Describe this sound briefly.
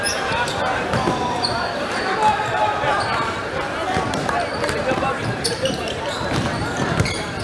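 Basketball game sound in a gymnasium: a basketball being dribbled on the hardwood court, with a steady babble of crowd and player voices echoing in the hall.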